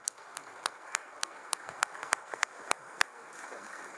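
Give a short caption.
Audience applauding.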